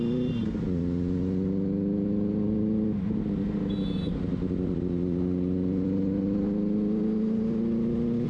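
Benelli 600i inline-four motorcycle engine under way: the revs rise for about a second, drop back with a gear change, then hold steady at cruising speed.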